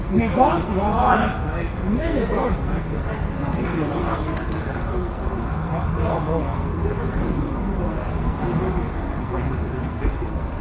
Mestni park, Maribor, Slovenia - corners for one minute
one minute for this corner: Mestni park